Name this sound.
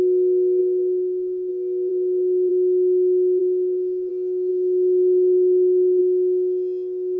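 singing bowl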